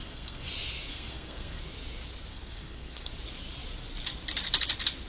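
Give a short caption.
Computer keyboard keystrokes while code is being edited.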